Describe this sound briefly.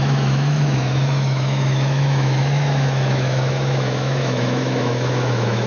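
Turbocharged International Harvester farm tractor's engine running hard under load as it pulls a weight-transfer sled.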